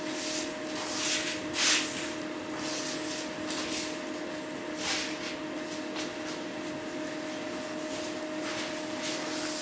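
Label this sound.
grains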